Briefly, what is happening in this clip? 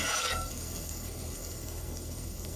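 Metal spatula scraping and turning chicken pieces on a steel Blackstone flat-top griddle.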